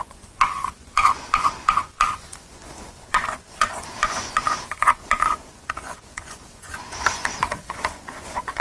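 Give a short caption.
Glue, water and food colouring being worked together by hand in a clear bowl: irregular, fairly quiet wet clicks and squelches with short pauses between strokes.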